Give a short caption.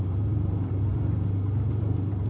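A steady, low mechanical hum from running machinery, holding an even pitch throughout.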